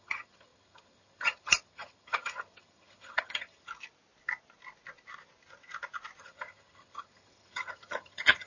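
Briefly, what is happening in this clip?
Thin metal pick scraping and picking caked dirt and rust out of an old gate mortise lock's steel case, with irregular sharp clicks of metal on metal and gritty scratching.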